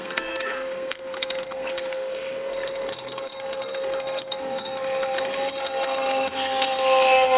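Ratchet wrench clicking in quick, irregular strokes as the bolts holding the engine's muffler heat shield are backed out. Under it runs a steady background tone that begins to slide down in pitch near the end.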